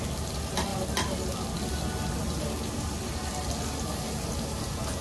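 Meat sizzling on a tabletop Korean BBQ grill pan, a steady frying hiss, with two sharp clicks about a second in.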